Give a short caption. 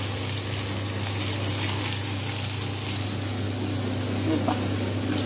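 Indian mackerel (bangda) frying in shallow oil in a pan: a steady sizzle over a constant low hum.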